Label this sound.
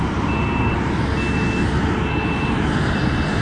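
backup alarm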